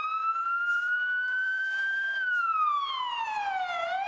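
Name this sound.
siren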